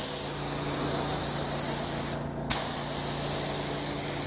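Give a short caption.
Compressed-air gravity-feed spray gun spraying clear coat over the candy-red fender: three long hissing passes, each starting sharply.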